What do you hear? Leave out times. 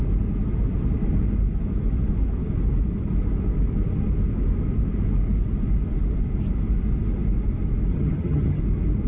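Steady cabin noise inside a Boeing 737-800 descending on approach: its CFM56 jet engines and the airflow past the fuselage as an even, low rumble.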